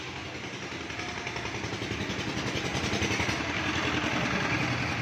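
Rumble of a passing vehicle, growing louder over the first few seconds and then holding steady.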